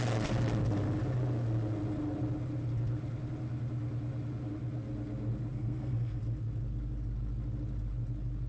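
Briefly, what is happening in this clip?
2003 Mustang Cobra's supercharged 4.6-litre DOHC V8, breathing through MAC long-tube headers, a 3-inch H-pipe and mufflers. It drops back from a rev and idles steadily.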